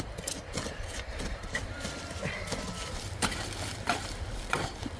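Hand hoes chopping into clumpy soil: sharp thuds, fainter at first, then four loud strikes about two-thirds of a second apart in the second half.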